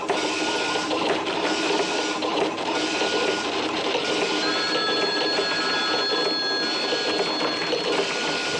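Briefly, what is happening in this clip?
Dot-matrix computer printer running continuously on fan-fold paper.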